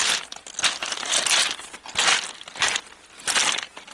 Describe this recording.
Walking on the big pebbles of the Penly beach near the small village called Berneval.